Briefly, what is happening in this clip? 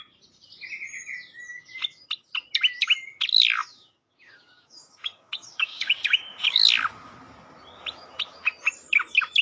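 Striated grassbird (cica koreng) singing.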